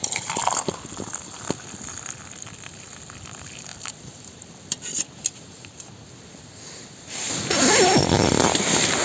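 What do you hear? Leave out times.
Camp cooking and handling sounds: hot water poured from a stove pot into a steel mug, with short clicks and knocks as the mug is handled.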